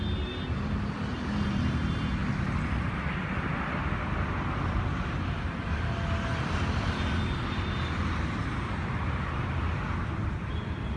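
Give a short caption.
Road traffic on a wide city road: cars, motorcycles and scooters driving past one after another, with a steady engine and tyre rumble that swells as each vehicle passes.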